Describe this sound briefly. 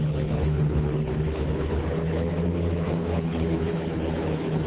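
A pack of four speedway motorcycles racing, their 500 cc single-cylinder methanol engines running loud and continuously, with the pitches of several engines shifting up and down together.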